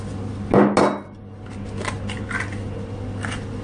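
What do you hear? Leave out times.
An egg knocked against the rim of a ceramic bowl to crack it.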